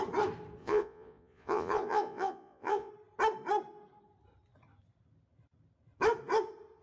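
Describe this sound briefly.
A large short-haired dog barking loudly, in quick runs of several barks with short pauses between runs.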